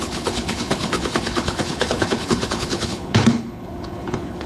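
A lidded plastic food container with catfish pieces and breading inside being shaken hard, a fast rattle of about eight knocks a second to coat the fish, then set down on the countertop with one louder knock about three seconds in.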